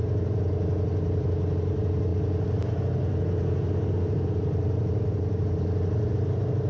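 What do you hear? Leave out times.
Demolition derby car's engine running steadily, heard loud from inside its gutted cabin.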